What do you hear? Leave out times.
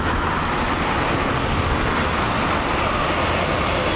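Long freight train of covered wagons rolling past on the rails.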